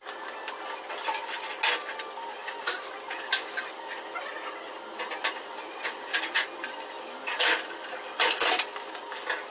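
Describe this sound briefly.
Irregular metallic clinks, taps and knocks as the copper pipework and sheet-metal parts of an air-conditioner outdoor unit are handled and taken apart.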